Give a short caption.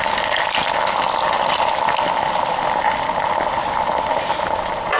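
Sea bream and garlic frying in olive oil in an enamelled cast-iron braiser, a steady sizzle.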